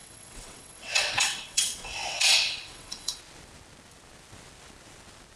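A hex key clicking and tapping against a steel chain-adjuster bolt in a motorcycle swingarm end as it is turned by hand: four sharp metallic clicks between about one and two and a half seconds in, the last the loudest with a brief ring, and one faint tick after.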